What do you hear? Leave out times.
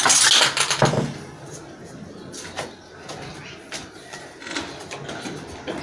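Aerosol spray-paint can hissing in bursts.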